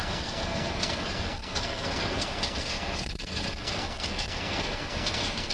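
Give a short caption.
Steady, loud engine and road rumble inside a moving intercity coach bus at speed.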